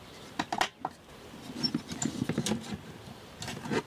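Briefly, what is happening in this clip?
Metal clicks, clinks and knocks of a portable folding camping gas stove being taken out of its case and set up: metal pot-support arms swung out and a gas cartridge fitted.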